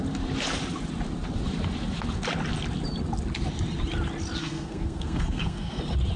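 Low rumble of wind and water around a drifting bass boat, with scattered light clicks and two duller low thumps near the end.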